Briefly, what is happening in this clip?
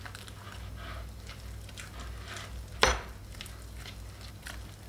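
Kitchen preparation sounds.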